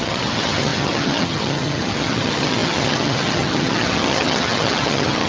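Steady rushing noise of wind and sea surf, without a break.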